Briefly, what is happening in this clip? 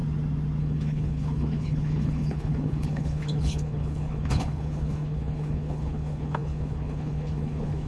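Steady low hum of a bus heard from inside the passenger cabin, its engine drone holding one pitch.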